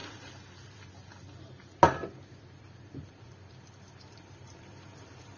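A frying pan of simmering cream sauce being shifted on a gas stove's grate: one sharp knock with a short ring about one and a half seconds in, then a softer knock about a second later, over the faint steady simmer of the sauce.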